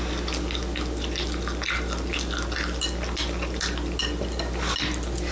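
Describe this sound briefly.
Eating sounds: scattered wet clicks and smacks as saucy chicken and seafood-boil pieces are picked out of a glass bowl by hand and chewed. The clicks come irregularly, a few louder ones standing out.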